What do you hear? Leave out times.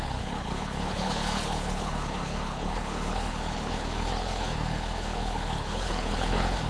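Motorcycle engine running while riding, its pitch shifting with the throttle.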